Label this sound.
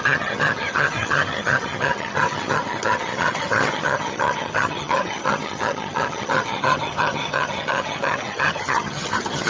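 dog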